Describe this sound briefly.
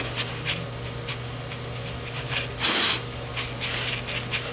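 Watercolour brush working on paper: faint soft scratches and rubs over a low steady hum.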